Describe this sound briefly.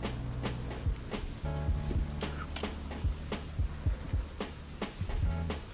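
Steady, high-pitched drone of insects, with frequent small clicks and low knocks over it.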